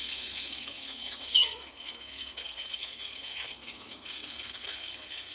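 Little egret chicks giving short, squeaky begging calls of hungry nestlings, twice, about two seconds apart, over a faint steady high hiss.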